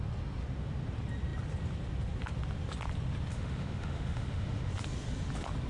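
A small sedan creeping slowly through a tight turn at low speed: a steady low engine and tyre rumble, with a few light footsteps on pavement.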